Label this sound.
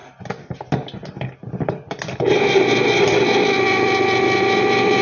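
can opener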